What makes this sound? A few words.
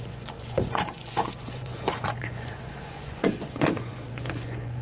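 wood knocking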